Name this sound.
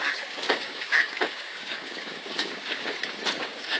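animal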